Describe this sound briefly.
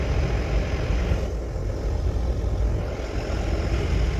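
Passenger train running, heard from inside the carriage: a steady rumble of wheels and running gear.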